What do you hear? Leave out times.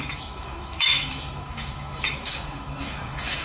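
Bamboo kite spars clicking and tapping together as they are handled and fitted at the frame's centre joint. There are a few sharp clicks.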